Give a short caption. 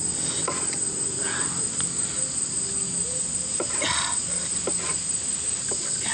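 Insects trilling steadily in a high pitch.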